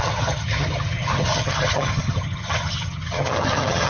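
Hands groping and churning shallow muddy water, with repeated small splashes and trickling that grow louder about three and a half seconds in. A steady low hum runs underneath.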